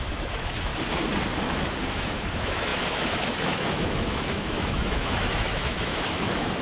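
Steady wind buffeting the microphone, rumbling, with waves washing on the shore beneath it.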